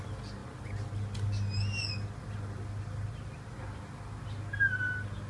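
Ducklings peeping: one short peep about two seconds in and a falling peep near the end, over a steady low hum.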